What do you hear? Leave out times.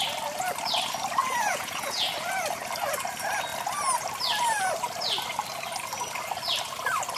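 Water trickling steadily from a clay-pot fountain into a shallow pool, with short high chirps and squeaks recurring over it.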